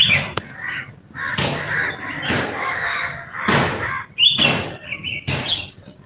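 Crows cawing over and over, a string of harsh calls about a second apart.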